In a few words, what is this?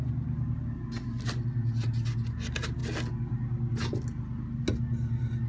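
electric motor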